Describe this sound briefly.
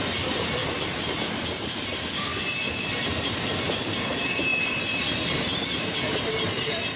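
Union Pacific freight train's double-stack container well cars rolling past: a steady rumble and rattle of steel wheels on rail.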